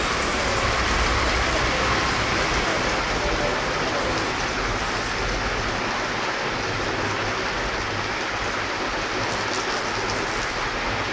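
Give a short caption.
Butter sizzling on a hot iron tawa as dabeli buns toast in it, a steady hiss and crackle throughout, with a low rumble of street noise underneath.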